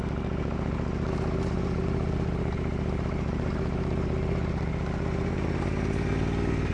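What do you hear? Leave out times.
Ducati Multistrada 1200S's L-twin engine running steadily under way, heard from the bike.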